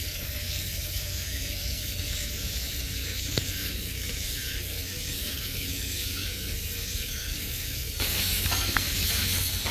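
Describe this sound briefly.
Steady hiss of outdoor forest ambience.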